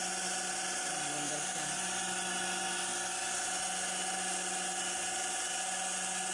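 Industrial sewing machine's SPR clutch motor running steadily after being freed with oil from flood-water sticking, giving a constant hum with a high whirring hiss. It turns freely again and only hums.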